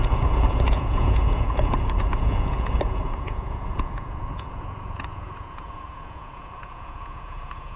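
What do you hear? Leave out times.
Riding noise from a motorcycle on the road: the engine and tyre noise are heard under heavy wind rush on the microphone, with scattered light clicks.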